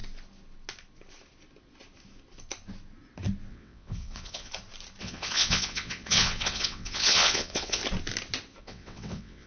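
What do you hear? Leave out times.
Trading-card pack wrapper crinkling and tearing as a pack is opened, with light clicks of cards being handled.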